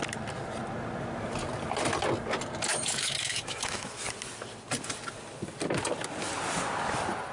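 Handling noise inside a truck cab: rustling and clicks, with bursts of metallic jangling about two and three seconds in and a few more clicks near the end.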